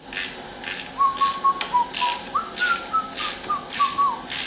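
A person whistling a short tune over the clicking strokes of a ratchet wrench, about two strokes a second.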